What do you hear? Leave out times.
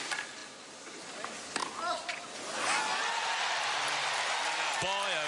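Tennis rally on a clay court.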